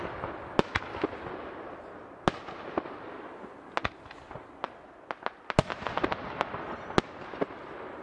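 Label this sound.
fireworks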